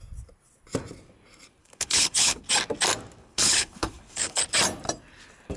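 Loud, sharp mechanical clicking in quick, uneven runs, starting about two seconds in and stopping about five seconds in.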